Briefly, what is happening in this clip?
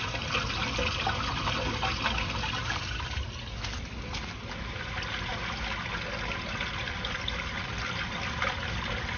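Water running and trickling down an open PVC sewer cleanout, draining freely now that the main-line clog has been cleared.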